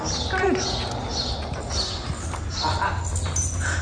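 A horse walking on deep arena sand: soft, evenly spaced hoof steps scuffing the sand, over a low steady rumble.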